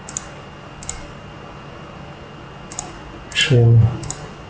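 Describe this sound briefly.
Computer mouse clicks, about a dozen short sharp ones spaced irregularly.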